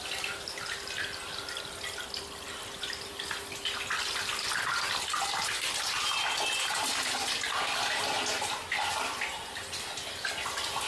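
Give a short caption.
Water jet from a 12 V micro brushless DC submersible pump splashing and rushing steadily, with a faint steady hum underneath.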